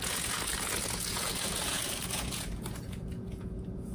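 Packaging crinkling and rustling as a small item is unwrapped by hand, dense for the first couple of seconds and then dying away.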